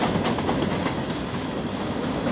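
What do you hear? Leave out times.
Freight train cars rolling past close by, wheels clacking over the rail joints.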